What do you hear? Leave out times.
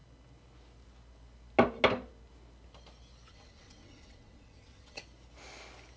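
Wire whisk stirring gravy in a stainless steel skillet: faint scraping, clicking and sloshing of metal in thick liquid.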